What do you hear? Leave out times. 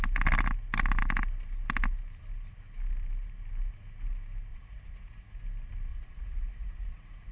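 Single-engine light aircraft's piston engine idling steadily during taxi, heard inside the cockpit, with the propeller turning slowly.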